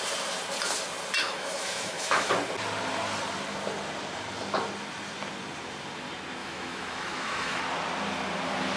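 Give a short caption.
Char kway teow stir-frying in a wok.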